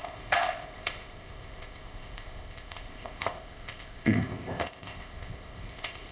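Cumin seeds crackling in hot oil in a kadhai during tempering: scattered sharp pops a few times a second, with one brief swish about halfway through.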